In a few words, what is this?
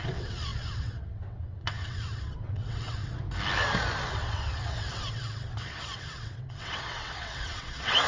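electric drill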